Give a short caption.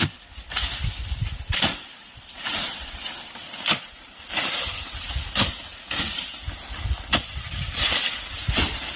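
Machete chopping through tall, dry grass stalks: repeated sharp chops at an uneven pace, with the rustle and swish of the cut stems.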